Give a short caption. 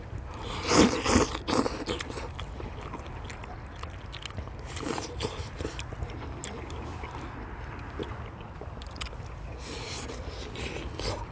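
Close-miked eating: people chewing and biting into braised chicken with wet mouth sounds, among many short sharp clicks.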